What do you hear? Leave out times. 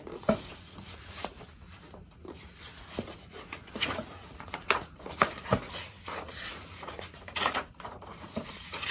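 Pages of a paper instruction booklet being turned and leafed through by hand: repeated rustling swishes of paper, with a few sharper clicks.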